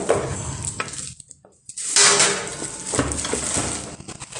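Plastic wrapping crinkling and rustling as plastic-wrapped food processor parts are handled and lifted from a moulded pulp tray, with small clatters of hard parts knocking together. The loudest rustle comes about two seconds in, just after a brief pause.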